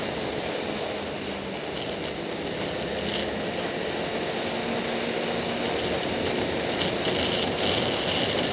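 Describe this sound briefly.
Snowmobile engine running while riding along a trail.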